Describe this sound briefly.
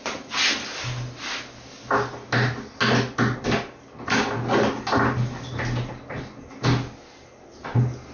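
Irregular clicks, knocks and rattles of a door handle and lock set being worked loose with a screwdriver: metal parts clinking and the door thudding now and then.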